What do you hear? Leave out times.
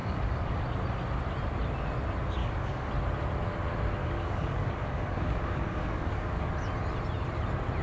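Early-morning countryside ambience: a steady low rumble with scattered bird calls.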